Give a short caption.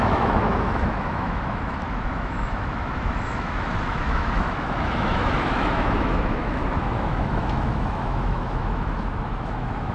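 Road traffic on a busy city avenue: cars passing one after another in a continuous wash of tyre and engine noise, each swelling and fading as it goes by.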